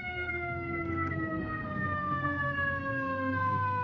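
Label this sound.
fire truck siren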